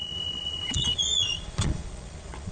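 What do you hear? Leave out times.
Clamshell heat press control beeping.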